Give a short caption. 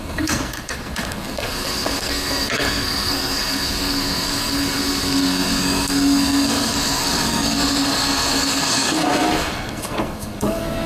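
Electric boot-hoist motor running in two long steady stretches, with a constant whine, as the hoist is powered from its hand controller. Sharp clicks and knocks of metal fittings and the hoist arm being handled come before and between the runs.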